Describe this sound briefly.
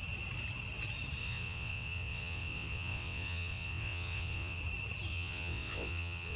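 A steady insect chorus: one unbroken high-pitched drone with no change in pitch or loudness, over a low rumble, with a few faint clicks.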